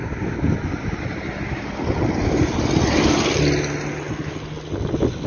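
Wind buffeting the microphone, with a car passing by on the road, loudest about three seconds in.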